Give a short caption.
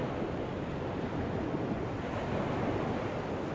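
Atlantic surf breaking and washing up a sandy beach.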